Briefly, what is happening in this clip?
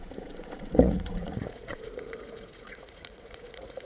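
Muffled underwater noise heard through a waterproof camera housing: water rushing and sloshing in irregular surges as the diver swims, with a few faint ticks.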